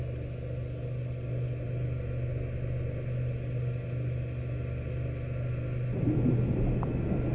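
Steady low hum of shipboard machinery, with faint high ticks about twice a second throughout; the hum changes character about five and a half seconds in.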